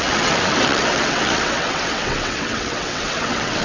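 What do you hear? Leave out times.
Steady rushing of sea surf and wind, an even noise with no distinct events.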